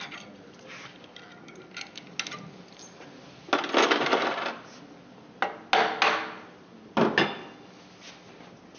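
Handling noise at a wood lathe: faint clicks as a threaded piece is unscrewed from the spindle fixture, then three louder bouts of hard objects knocking and scraping, about three and a half, five and a half and six and a half seconds in.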